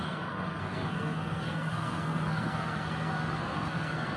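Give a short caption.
Busy street ambience: a steady wash of traffic noise with a continuous engine hum.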